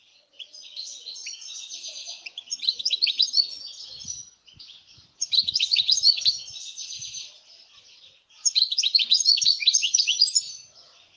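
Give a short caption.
European goldfinch singing.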